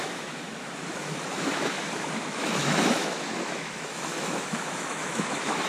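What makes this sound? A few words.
waves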